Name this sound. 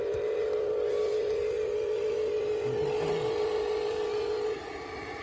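RC truck motor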